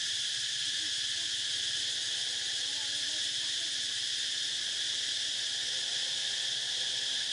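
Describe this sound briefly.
A steady chorus of insects drones on several high pitches at an even level.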